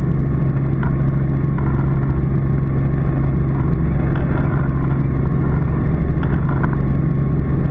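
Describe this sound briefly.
Robinson R44 helicopter's six-cylinder Lycoming piston engine and rotor running steadily, heard from inside the cockpit as a constant low drone.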